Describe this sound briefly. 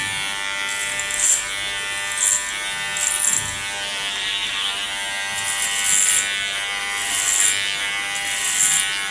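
Cordless electric hair clipper with a clipper comb running with a steady buzz.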